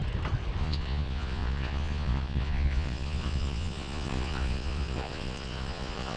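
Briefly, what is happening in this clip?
Wind buffeting a mountain biker's microphone while riding a dirt trail, a steady low rumble with tyre noise and a few short knocks from the bike going over bumps.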